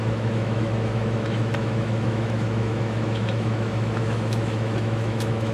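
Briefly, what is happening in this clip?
Steady background hum, with a few faint clicks as a 3D-printed plastic cover is pressed and fitted onto an electric bike mid-drive motor.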